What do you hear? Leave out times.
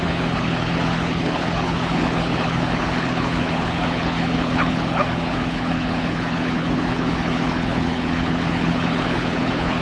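Steady wind noise on the microphone with a low, even hum underneath, and a few faint, short, higher-pitched sounds scattered through it.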